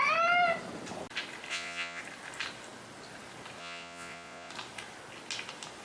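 A cat meows once in the first second, the call rising and then falling in pitch. Then faint, scattered crunching clicks as the cat eats dry kibble from its bowl.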